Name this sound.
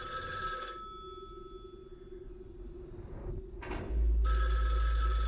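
telephone bell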